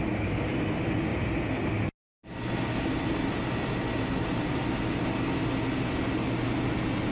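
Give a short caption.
Steady, loud drone of a ship's engine room, with the other diesel generators and machinery running.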